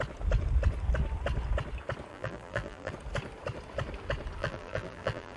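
Tractor front loader's diesel engine running with an even knocking beat of about four a second. A low rumble underneath fades about one and a half seconds in.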